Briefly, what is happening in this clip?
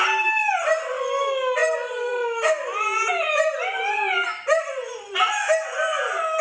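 Several Siberian huskies howling together, overlapping wavering howls that slide up and down in pitch without a break.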